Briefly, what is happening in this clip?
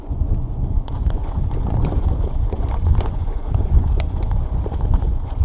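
Bicycle riding over a dirt and gravel road, with wind buffeting the camera microphone.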